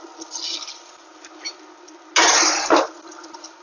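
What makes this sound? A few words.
spatula scraping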